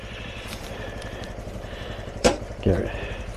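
Honda Trail 125's air-cooled single-cylinder engine idling steadily, with one sharp click a little before two and a half seconds in.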